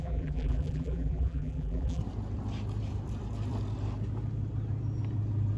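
A vehicle engine idling with a steady low hum, with faint voices in the background.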